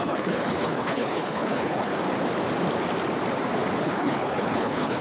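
River water rushing over rocks and boulders: a steady, even noise that holds throughout.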